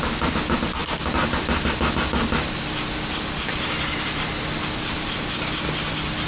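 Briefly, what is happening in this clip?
A felt-tip marker drawing on paper: runs of short, quick strokes as lines are inked in, with pauses between the runs.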